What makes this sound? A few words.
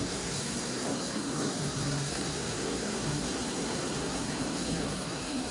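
hiss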